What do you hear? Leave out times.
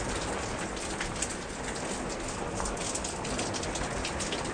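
Steady heavy rain falling on grass and foliage, a dense hiss full of individual drop ticks.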